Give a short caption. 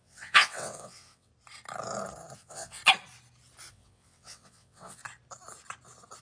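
Bulldog puppy growling and giving short barks in irregular bursts, with a few sharper, louder yaps spread through.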